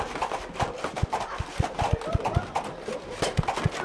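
Irregular rapid clacks and knocks of a Nerf blaster fight: foam balls being fired and hitting the walls and floor of a small room, several impacts a second, with faint voices in the background.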